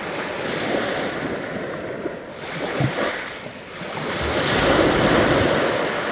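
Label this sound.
sea waves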